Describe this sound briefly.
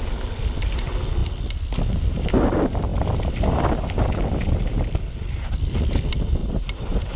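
Wind buffeting the microphone over the tyres of a Yeti SB6 mountain bike running fast on a dirt trail.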